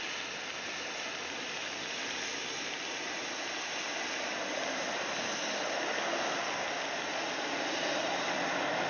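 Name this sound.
jet engine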